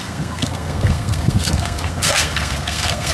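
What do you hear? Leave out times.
Shallow stream water splashing and dripping as a woven bamboo fish basket is dipped and scooped through it by someone wading, with several sharper splashes.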